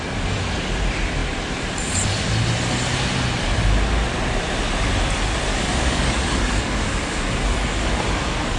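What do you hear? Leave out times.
Steady rumble of city traffic.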